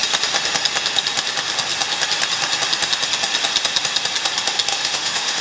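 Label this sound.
altar bell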